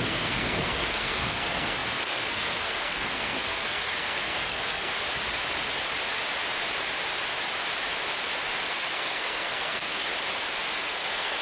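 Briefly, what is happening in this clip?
Heavy summer thunderstorm rain falling steadily on lawn, pavement and roof, a constant hiss.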